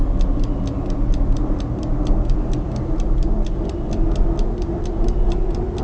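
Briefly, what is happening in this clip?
Clock ticking steadily, with a low drone slowly rising in pitch underneath it.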